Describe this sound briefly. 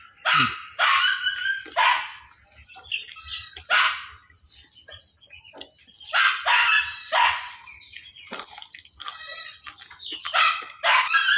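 A dog barking: about a dozen short, sharp barks in loose groups.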